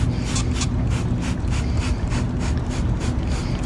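Trigger spray bottle misting water onto perlite, in quick, faint, repeated hissing spurts, about three or four a second.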